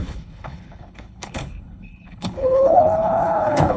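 A few sharp clicks as the ignition key is turned, then, about two and a half seconds in, a small electric motor in the 1988 Toyota FJ62 Land Cruiser starts up with a steady whine that rises a little and sags near the end. It is the truck's electrics coming alive after repairs to its rat-chewed wiring.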